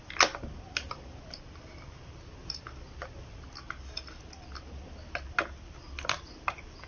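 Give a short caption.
Small scattered clicks and knocks of hard plastic as an action figure is handled and a clear plastic display-stand clip is fitted around its waist.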